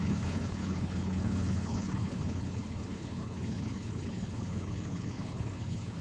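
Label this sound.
vehicle engine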